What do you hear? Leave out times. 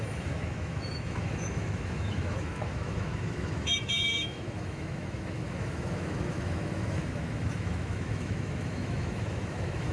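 Busy street traffic running steadily.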